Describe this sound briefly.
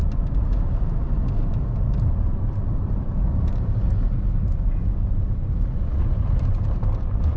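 A car heard from inside the cabin while driving on an unpaved dirt road: a steady low engine and tyre rumble, with scattered small clicks and rattles.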